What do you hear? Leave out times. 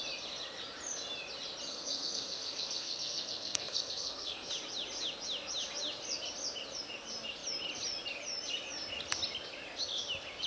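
A chorus of songbirds at a birch-wood edge, many quick trills and chirps repeating without a break.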